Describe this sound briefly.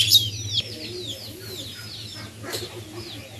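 Chicks peeping: a rapid, unbroken stream of high, falling chirps over a steady low hum.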